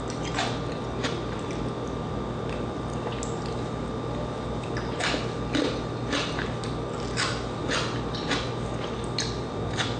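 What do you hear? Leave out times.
Close-miked chewing and biting of crunchy fried food.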